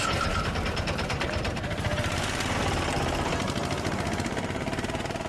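A small engine running with a rapid, even pulsing beat, louder around the middle and fading near the end.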